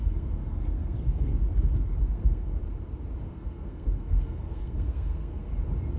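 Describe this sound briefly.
Car driving along a road, heard from inside the cabin: a steady low rumble of tyres and engine, with a few faint brief ticks or knocks along the way.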